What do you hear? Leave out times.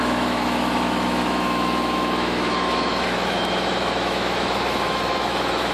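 Kubota L2800 compact tractor's three-cylinder diesel engine running steadily under load while pulling a two-bottom plow through the soil.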